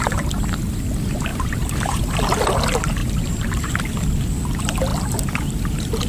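Water splashing and dripping in short bursts as a wet fishing net is pulled up over the side of a small boat, with scattered light knocks, over a steady low rumble.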